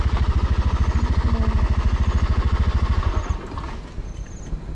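Motorbike engine running with a steady, fast low putter, dropping away about three and a half seconds in.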